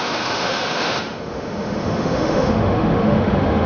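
MIG welding arc from a Vulcan OmniPro 220 welder on steel plate, a loud dense crackle. The arc cuts off about a second in, and a quieter steady noise carries on after it.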